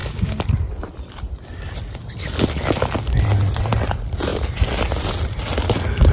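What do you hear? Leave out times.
Footsteps in boots crunching and rustling through dry fallen leaves and dead grass, in an irregular walking pace.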